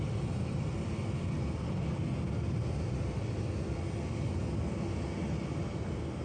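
Airport apron ambience: a steady low rumble of distant jet aircraft engines, with a faint steady whine above it.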